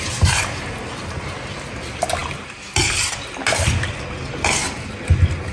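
A spoon stirring rice in boiling water in a glass pot, knocking against the pot's side about six times.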